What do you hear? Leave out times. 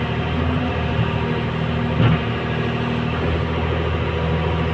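Hyundai Robex 300LC excavator's diesel engine running steadily under load.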